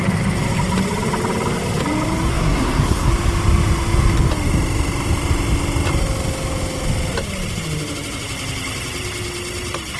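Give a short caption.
Prowler 55 lb thrust electric trolling motor running out of the water, its newly fitted prop spinning in air with a steady whirring and a wavering whine.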